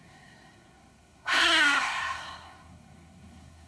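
A woman's big exhaled sigh about one and a half seconds in, breathy, with a faint voice falling in pitch under it, fading away over about a second: a cleansing breath after a set of crunches.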